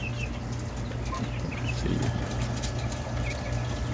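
Coturnix quails giving a few short, soft chirps here and there, over a steady low hum.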